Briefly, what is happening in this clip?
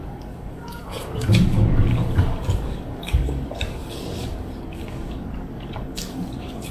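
Eating sounds of rice and fish being eaten by hand from steel plates: chewing and wet squishing as fingers mix the rice, with scattered small clicks and taps on the plates.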